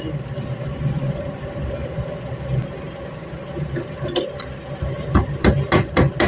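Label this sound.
hammer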